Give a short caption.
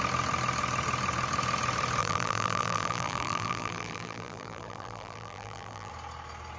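A 2001 Dodge Ram's 24-valve Cummins inline-six turbo diesel idling steadily, with a constant high whine over the engine note.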